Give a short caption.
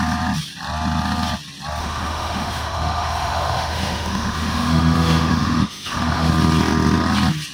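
Backpack brushcutter engine running steadily while its blade cuts grass and small plants, with the sound cutting out briefly several times.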